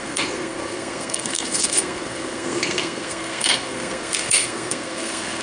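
Lock-picking tools clicking and scraping against the metal of a GEGE pExtra euro cylinder: a series of irregular light metallic clicks and short scrapes, the sharpest about four seconds in.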